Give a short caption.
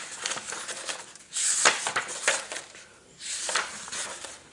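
Pages of a thick printed document being turned by hand.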